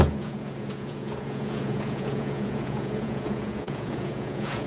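A small plastic projector is set down on a table with a knock just after the start, followed by a steady low machine hum made of several fixed tones.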